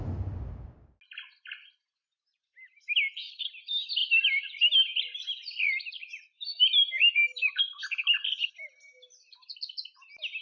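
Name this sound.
bird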